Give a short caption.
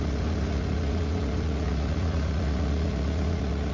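Takeuchi TL150 compact track loader's four-cylinder diesel engine running steadily while the loader arms are raised.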